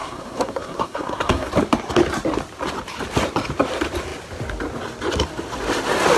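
Cardboard box being opened by hand: scattered clicks, taps and scrapes of the lid and flaps, with a stretch of rustling near the end.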